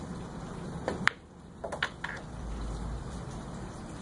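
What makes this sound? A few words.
pool balls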